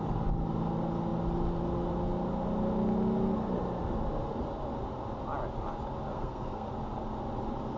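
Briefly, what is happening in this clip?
Car engine and road noise heard from inside the cabin as the car accelerates.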